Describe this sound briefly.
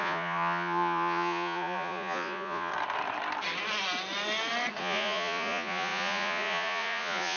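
Ford Fiesta rally car's engine at full throttle, its pitch climbing through several quick upshifts, each shift dropping the pitch.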